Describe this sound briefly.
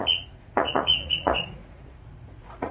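A dog's squeaky toy being chewed.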